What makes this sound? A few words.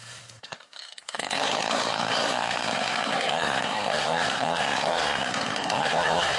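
chainsaw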